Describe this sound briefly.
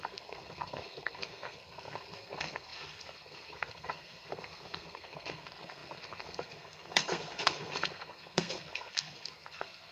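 Catfish pepper soup bubbling in a stainless steel pot, a faint steady crackle of simmering.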